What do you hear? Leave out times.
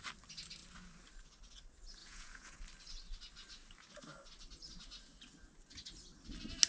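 Livestock bleating faintly amid scattered clicks and rustling.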